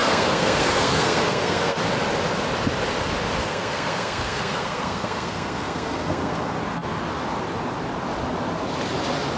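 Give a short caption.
Ocean surf breaking on a sandy beach.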